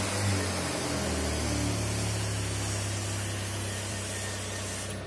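Gravity-feed air spray gun hissing steadily as it sprays paint, over a steady low hum; the hiss stops shortly before the end.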